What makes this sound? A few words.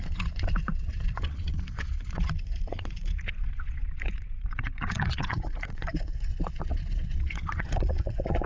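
water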